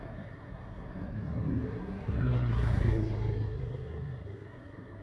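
A motor scooter overtakes close by, its engine growing louder from about a second in, loudest for a second or so, then fading as it pulls ahead, over steady street and riding noise.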